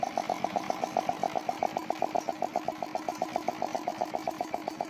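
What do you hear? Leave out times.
Freshly overhauled Dongfeng R175A single-cylinder diesel engine running steadily, its firing strokes a rapid even knock, with a faint high ticking that comes and goes over the top.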